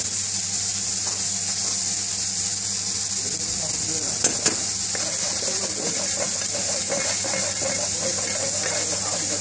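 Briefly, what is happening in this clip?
Sliced onions and green chillies frying in a pan on a gas burner: a steady sizzling hiss over a low hum, with occasional sharp metal clinks as the ladle stirs and the pan is tossed.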